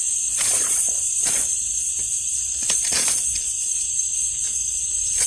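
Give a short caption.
Steady high-pitched drone of insects.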